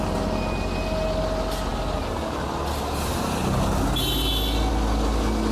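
Large wheel loader's diesel engine running as the machine rolls past close by, its low rumble growing louder a little past halfway. A brief high-pitched tone sounds about four seconds in.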